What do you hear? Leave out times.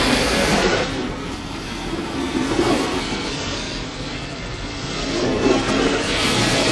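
Automatic drive-through car wash heard from inside the car's cabin.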